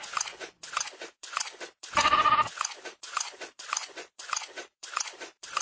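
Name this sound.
goat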